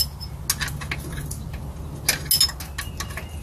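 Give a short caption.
Scattered sharp metallic clicks and clinks of a hand wrench working the last two nuts loose, some in quick little runs.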